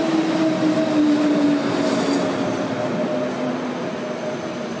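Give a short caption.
ÖBB electric locomotive and double-deck coaches pulling into the platform. As the locomotive passes, a loud rush of running gear carries a falling whine.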